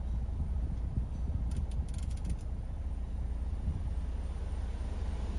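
Ford EcoSport's four-cylinder diesel engine idling steadily with the air conditioning switched on. A few quick clicks come about one and a half seconds in.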